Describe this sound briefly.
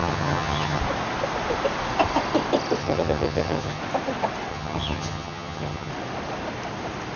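Foraging chickens clucking, with two runs of rapid clucks.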